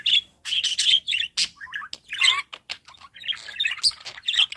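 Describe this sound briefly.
Budgerigars warbling and chattering: an unbroken stream of chirps, squeaks and clicks.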